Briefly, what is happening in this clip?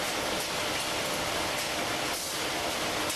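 Automatic facial tissue production line running: steady machine noise with a constant low hum and a few sharp clicks.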